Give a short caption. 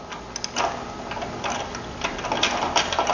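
Ratchet wrench clicking in rapid runs as a spark plug is unscrewed from a small engine's cylinder head.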